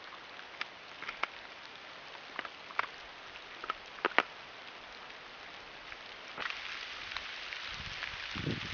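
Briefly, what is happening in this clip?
A beaver at a large aspen, heard through a trail camera's microphone: a steady hiss with scattered sharp ticks.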